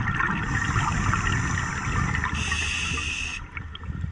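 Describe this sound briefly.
Scuba diver breathing through a regulator underwater: rushes of exhaled bubbles and the hiss of the regulator, about three slow breaths.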